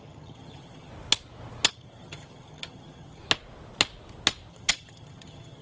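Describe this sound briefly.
Hand hammer striking a red-hot railroad spike on a steel block anvil, bending it round to wrap the eye of an axe.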